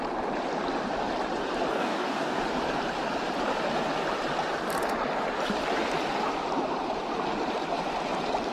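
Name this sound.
river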